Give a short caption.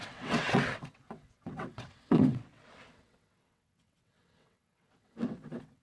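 Handling noise against a rusted car underbody: irregular rubbing, scraping and short knocks.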